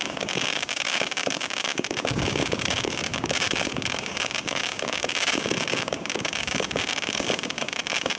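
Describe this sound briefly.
A 49-shot consumer firework cake with 0.4-inch plastic tubes firing shot after shot. The launches and bursts run together in a steady, unbroken barrage of sharp bangs and pops.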